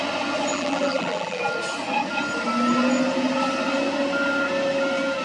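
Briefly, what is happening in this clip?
A heavy-equipment reversing alarm beeping in an even rhythm over a working diesel engine. The engine pitch rises and falls as the SDLG wheel loader manoeuvres.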